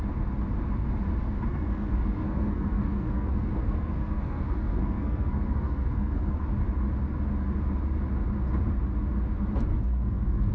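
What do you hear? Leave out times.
Steady road and engine noise of a car being driven, an even rumble that does not rise or fall.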